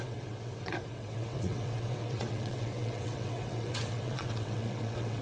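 Clicks and knocks of a stand mixer and its stainless steel bowl being handled, then a plastic bowl tapping against the steel bowl. Two loud clicks come a fraction of half a second in, followed by scattered lighter taps, over a steady low hum.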